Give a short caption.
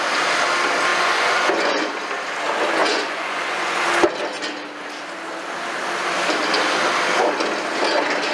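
Liebherr R960 demolition excavator's engine and hydraulics running steadily while its bucket digs and scrapes through concrete rubble, with debris rattling and a few sharp clanks.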